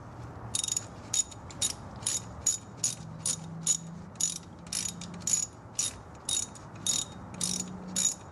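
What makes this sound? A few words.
ratchet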